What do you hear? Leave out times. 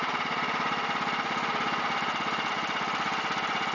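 Harbor Freight Predator 420cc (13 hp) single-cylinder four-stroke engine running.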